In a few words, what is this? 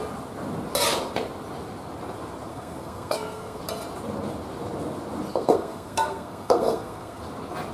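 spatula on wok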